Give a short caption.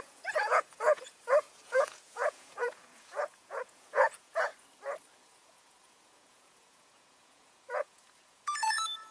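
A pack of Segugio Italiano scent hounds giving tongue as they work a hare's scent.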